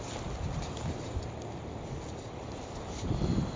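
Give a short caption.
Wind buffeting the camcorder's microphone.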